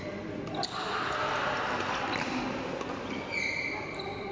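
Badminton rally in a reverberant hall: sharp racket strikes on the shuttlecock about a second in and again a little after two seconds, then a short high squeak near the end as play stops.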